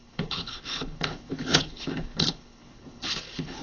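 Scissors making a few short snips through vinyl backing paper, with paper and tape rubbing and scratching between the cuts.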